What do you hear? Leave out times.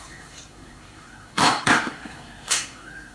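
Nerf foam-dart blaster being fired.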